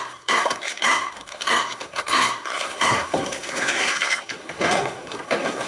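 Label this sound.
hammer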